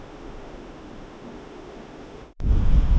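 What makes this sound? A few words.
wind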